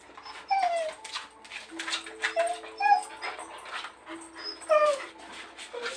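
Australian cattle dog (blue heeler) whining: several short whimpers that fall in pitch, because she cannot reach her ball under the dresser. Between them come quick scrabbling clicks and scrapes as she paws under the furniture.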